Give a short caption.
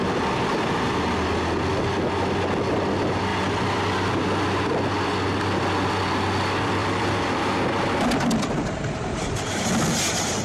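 Heavy earthmoving machinery engines running loud and steady, with a low hum.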